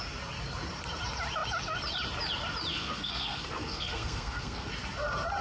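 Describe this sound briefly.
Rose-ringed parakeets calling: a quick run of about six short, falling screeches.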